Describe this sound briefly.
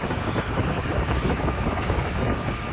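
Heavy wind buffeting the microphone on a fast-moving speedboat, over steady engine and water rush, with a faint thin whine that comes and goes.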